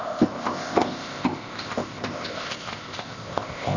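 Ice hockey play on the rink: a steady hiss of skates on the ice with scattered sharp clacks of sticks and puck.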